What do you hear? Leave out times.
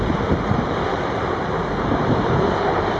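Steady din of heavy diesel machinery working in a rock quarry, with trucks and wheel loaders running and wind buffeting the microphone.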